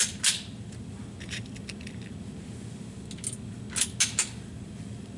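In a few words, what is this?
rifle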